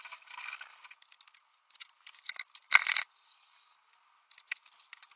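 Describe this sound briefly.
Hand wet-sanding of a two-pack painted car bonnet with abrasive paper, flatting back the bubbled paint.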